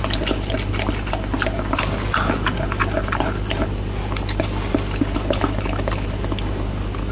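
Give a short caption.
English Springer Spaniel mother licking and nuzzling a newborn puppy: faint, irregular wet licking clicks and smacks, the dam cleaning the pup after birth.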